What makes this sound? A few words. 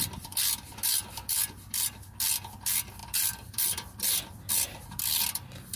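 ratchet wrench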